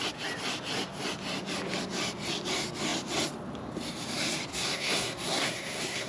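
Damp sponge rubbed back and forth over fresh mortar, a gritty rasping in quick, even strokes, smoothing the mortar to a finish.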